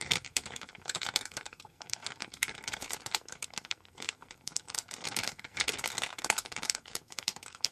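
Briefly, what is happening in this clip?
Crinkling and scratching of a printed cocoa powder packet handled by fingers.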